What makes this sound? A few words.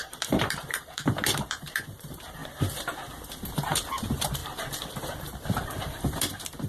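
tapping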